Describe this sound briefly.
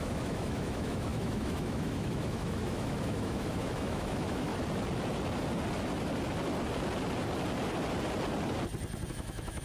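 Helicopter engine and rotor noise heard from inside the cabin: a loud, steady, deep rumble with a whine on top.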